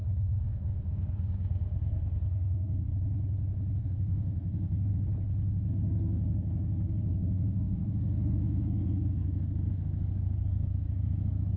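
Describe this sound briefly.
A vehicle's engine and road noise, running steadily while it is driven, with a strong low hum.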